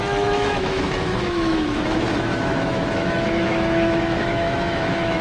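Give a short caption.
Dirt-track race car engine heard from inside the cockpit.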